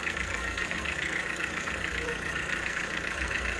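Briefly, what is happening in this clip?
Band sawmill machinery running steadily, a constant mechanical drone with a high whine.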